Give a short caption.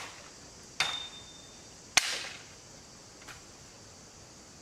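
Dry dead branches cracking and snapping as they are broken.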